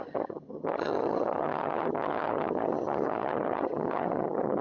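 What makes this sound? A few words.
wind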